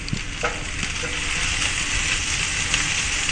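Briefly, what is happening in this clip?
Chopped onions and ginger-garlic paste sizzling in hot oil in a nonstick frying pan while a wooden spatula stirs them.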